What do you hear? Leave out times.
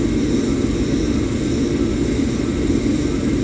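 Steady low room noise, a faint even hiss and hum with no distinct sounds in it.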